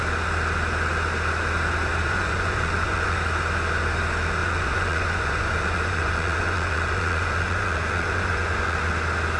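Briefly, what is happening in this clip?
Robin DR400 light aircraft's piston engine and propeller running with a steady drone in flight, heard from inside the cockpit.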